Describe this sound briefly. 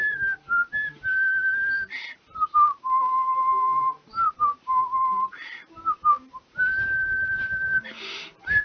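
A person whistling a slow tune, one clear note at a time, held notes stepping up and down, with short breaths between phrases.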